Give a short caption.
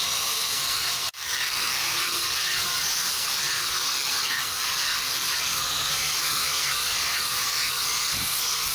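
Electric angle grinder running steadily with its disc grinding the steel blade of a bolo machete.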